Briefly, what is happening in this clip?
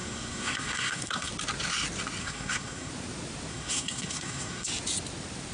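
Light handling noise.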